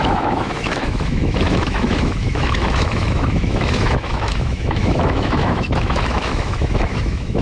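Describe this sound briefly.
Wind rushing over the action camera's microphone during a fast mountain-bike descent, with the tyres crunching over loose dirt and rock and the bike rattling on constant small knocks. It is loud and steady throughout.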